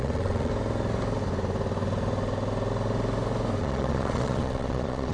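Honda Africa Twin's parallel-twin engine running at a steady pitch while the motorcycle is under way, with wind and road noise over it.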